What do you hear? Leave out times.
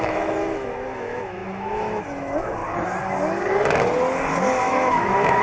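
Two drift cars sliding in tandem, their engines revving hard with the pitch rising and falling as the throttle is worked, over the squeal of spinning rear tyres.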